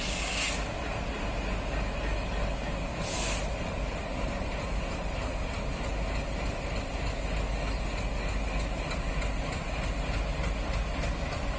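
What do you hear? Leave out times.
Diesel locomotives of a train rolling slowly past with their engines running, a steady low rumble with wheels clicking on the rails.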